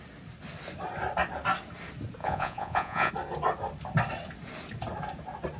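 Dogs at play: irregular short panting breaths in quick uneven bursts.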